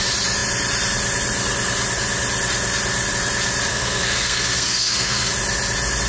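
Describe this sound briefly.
Gravity-feed Harder & Steenbeck airbrush spraying primer: a steady hiss of compressed air, surging briefly a few times as the trigger is worked.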